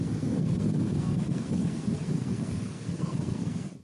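Wind buffeting the microphone: an uneven low rumble that cuts off at the very end.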